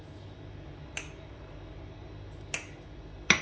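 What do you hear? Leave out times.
Three sharp clicks of small metal tins being tapped and set down on a granite countertop.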